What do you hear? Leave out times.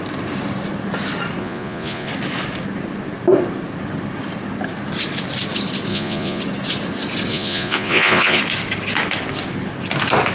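Kitchen cooking sounds.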